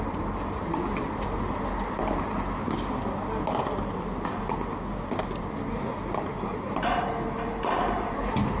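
Padel rally: the ball is struck by solid padel rackets and bounces around the court, about nine sharp pocks at irregular intervals of roughly a second, the loudest about seven and a half seconds in.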